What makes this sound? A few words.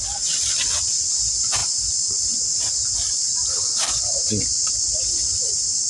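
insects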